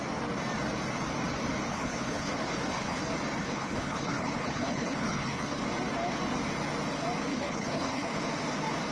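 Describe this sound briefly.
Heavy diesel engine running hard under load with a steady droning tone.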